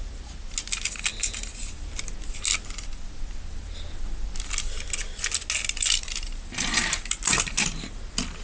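Plastic Plarail toy train (KiHa 32 Hobby Train) being handled: scattered light clicks and rattles with some crinkly rustling. Near the end come two sharp knocks as the toy is set down on the table.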